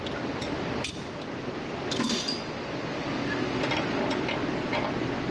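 Metal clicks and clinks of a wrench working on a brake hose fitting: one sharp click about a second in, a louder clatter just after two seconds, then a few light ticks, over a steady background hiss.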